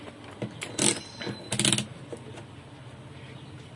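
A few short clicks and knocks, the loudest about a second in and just before two seconds in, over faint background noise.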